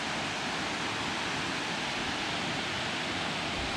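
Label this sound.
waterfall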